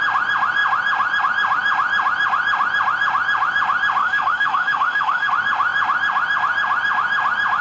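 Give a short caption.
Fire engine sirens sounding continuously in a fast, rapidly rising-and-falling warble.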